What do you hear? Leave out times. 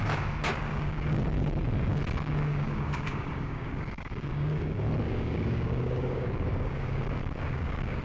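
Road traffic and wind rushing over the microphone of a moving bicycle.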